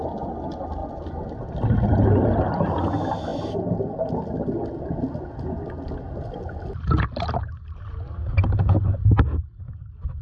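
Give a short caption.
Underwater camera audio of scuba diving.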